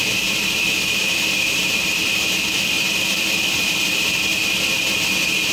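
Loud, steady machine noise: a low hum under a strong high-pitched hiss, unchanging throughout.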